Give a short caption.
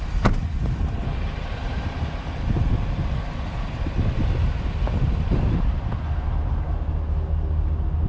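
2024 GMC Sierra 2500 HD pickup's engine idling steadily, a low even hum.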